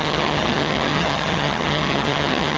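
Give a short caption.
Steady rushing of a waterfall about five metres high pouring into its plunge pool.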